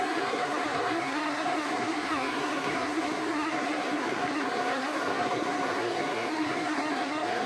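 Steady factory machinery noise: an even hiss with a constant mid-pitched whine and a low hum underneath, unchanging throughout.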